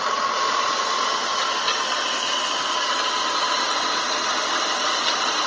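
Small 1930s steam turbine with high- and low-pressure stages running steadily on steam at about 50 psi: a constant rushing hiss with faint high steady tones in it.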